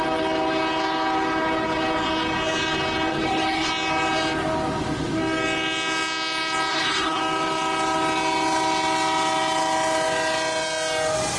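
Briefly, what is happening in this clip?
Union Pacific diesel locomotive's air horn sounding long multi-note blasts as the intermodal train comes up.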